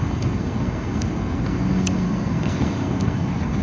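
Several light clicks, about a second apart, from the front-panel buttons of a ReVel transport ventilator as its display is stepped through to the I:E ratio screen, over a steady low background rumble.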